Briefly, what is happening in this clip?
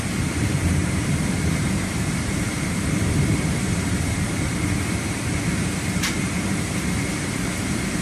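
Boeing 777-300ER taxiing, heard from inside the cabin: the GE90-115B engines running at taxi power under a steady low rumble, with a faint steady whine.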